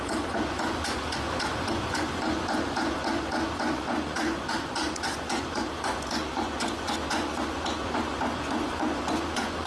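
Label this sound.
pliers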